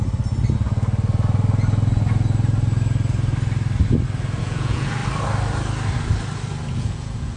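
Low, steady hum of a vehicle engine, loudest in the first half and then fading, with a brief swell of rushing noise about four and a half seconds in.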